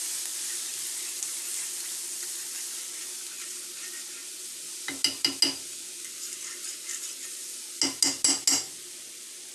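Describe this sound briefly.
Flour-and-oil pan gravy sizzling and bubbling in a skillet as it thickens after water has been added.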